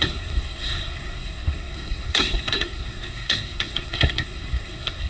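Irregular sharp knocks and clicks, the loudest about two seconds in, over a steady low rumble.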